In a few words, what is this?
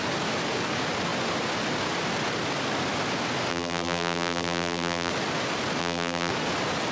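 rushing water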